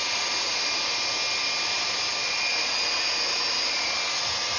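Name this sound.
mixer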